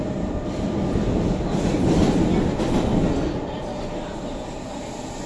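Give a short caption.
Athens Metro Line 2 train running through the tunnel, heard from inside the carriage.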